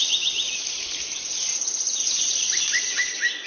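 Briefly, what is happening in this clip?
Small birds chirping and singing in the background.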